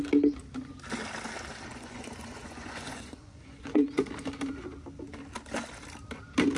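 Metal clanks, each with a short ringing tone, as metal cookware is knocked or set down: a double clank at the start, one about four seconds in and one near the end. Between the first two there is about two seconds of rushing hiss.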